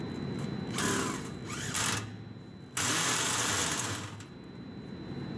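A power drill driving screws into galvanized sheet-metal ductwork in three runs: about half a second in, a short one about one and a half seconds in, and a longer one about two and a half seconds in that trails off. A steady low rumble lies underneath.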